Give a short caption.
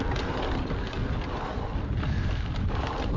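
Mountain bike ridden over a dirt forest trail: knobby tyres rumbling over roots and loose ground, with many small knocks and rattles from the bike, and wind on the microphone.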